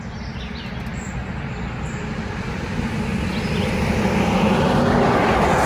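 A road vehicle driving past: its noise builds steadily and peaks near the end.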